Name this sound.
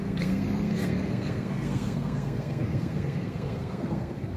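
traffic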